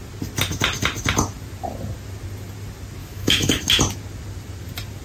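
Slime being squeezed and worked by hand, giving two short runs of faint clicks and pops, one about half a second in and one about three and a half seconds in.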